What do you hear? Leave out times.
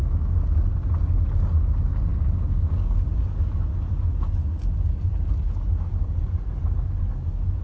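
Steady low rumble of a car driving on an unpaved gravel road, engine and tyre noise heard from inside the cabin.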